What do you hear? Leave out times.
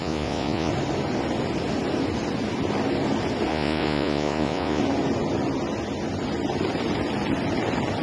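Light helicopter running steadily as it hovers low over a river, its rotor and engine noise blended with the loud rush of the fast-flowing water below.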